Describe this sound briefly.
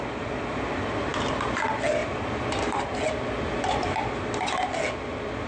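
Metal spoon stirring a thick, wet bread-crumb dressing in a disposable aluminium foil pan: irregular clicks and scrapes as the spoon knocks against the foil, over steady background noise.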